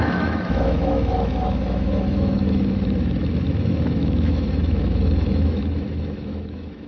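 Horror film score played in reverse: a low rumbling drone with faint sustained tones above it, dying down near the end and then swelling again.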